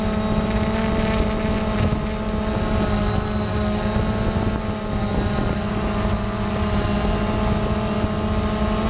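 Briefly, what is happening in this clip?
DJI Phantom quadcopter's propellers buzzing steadily as it hovers and slowly descends, heard close up from a camera mounted on the drone itself, the pitch wavering slightly.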